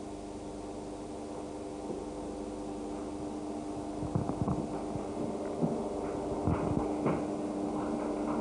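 A steady machine or electrical hum, several even tones together, growing slightly louder. From about three and a half seconds in, a few soft knocks and clicks are heard over it.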